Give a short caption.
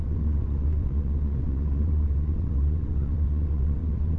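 Steady low cabin rumble of a Bombardier CRJ-700 regional jet in flight, the noise of airflow and its rear-mounted turbofans heard from inside the cabin.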